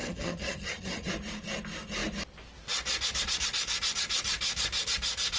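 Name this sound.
hacksaw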